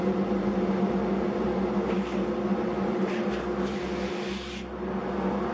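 King dust collector running steadily, its motor and impeller giving a constant hum with air rushing through the hoses and a cyclone separator on a garbage can. The air rush swells for about a second, about three and a half seconds in, as the open end of the intake hose is handled.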